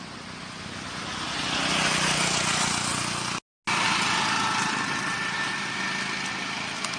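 A road vehicle passing, its noise swelling to a peak and then easing off; the sound cuts out completely for a moment partway through.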